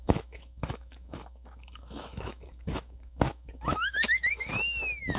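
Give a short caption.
Close-up crunching and chewing of pickled radish cubes (chicken-mu), with many sharp crisp bites.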